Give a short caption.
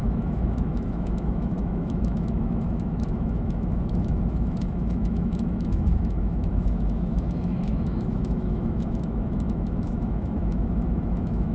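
Car driving along a road, heard as a steady deep rumble of road and engine noise.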